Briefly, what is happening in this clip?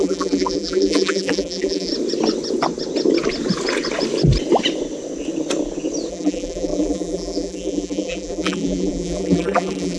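Outdoor ambience with birds calling over a steady low background noise.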